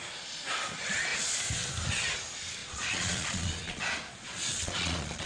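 Performers breathing hard in loud, repeated breaths, with thuds of hands, knees and feet on a stage floor as they move and crawl; the loudest thud comes near the end.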